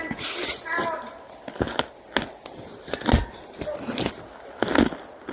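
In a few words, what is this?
twigs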